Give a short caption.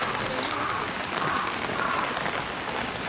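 Heavy rain falling steadily.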